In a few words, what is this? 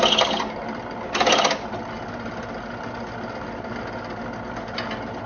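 drill press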